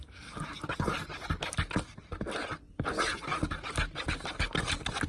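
Metal spoon stirring clear and white glue in a bowl, with quick, irregular clicks and scrapes of the spoon against the bowl.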